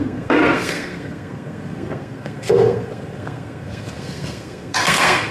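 Plastic clip tabs of a glass food-storage container's snap-lock lid being unclipped and the lid pulled off and set down: four sharp plastic clicks and knocks, two close together near the start, one about two and a half seconds in and a longer, rattlier one near the end.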